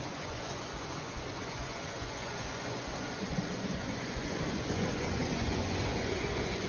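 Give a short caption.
Lionel 1666 Prairie O-gauge model steam locomotive running on three-rail tubular track.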